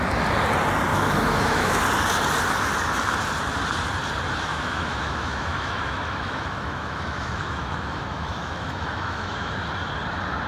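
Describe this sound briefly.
Freight train's hopper cars rolling past.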